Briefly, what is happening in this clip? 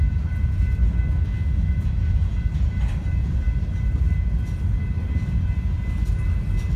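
Freight train of covered hopper cars and boxcars rolling past at close range: a steady low rumble of steel wheels on rail.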